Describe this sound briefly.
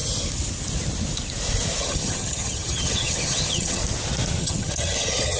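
Steady low outdoor rumble with a handful of short, sharp clicks and knocks as river mussel shells in an aluminium pot and thin sticks for a grill rack are handled.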